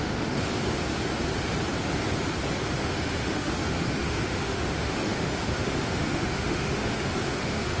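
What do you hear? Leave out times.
Water pouring over a river weir and churning through white-water rapids below: a loud, steady rush that never changes, heaviest in its low rumble.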